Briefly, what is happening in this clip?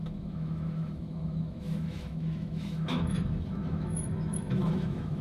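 A steady low mechanical hum.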